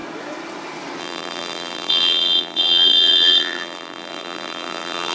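Road traffic noise with a high-pitched vehicle horn honking twice about one and a half seconds in, a short toot then a longer one. The traffic noise swells again near the end.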